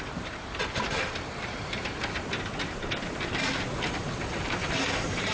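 Small steam tram locomotive rolling slowly nearer: its exhaust chuffs, few at first, come about twice a second and grow louder near the end, over a steady steam hiss.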